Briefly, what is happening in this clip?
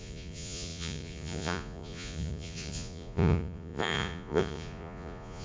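A few light knocks and clatters of kitchen things being handled on a counter.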